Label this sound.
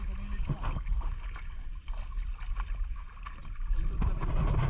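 water splashing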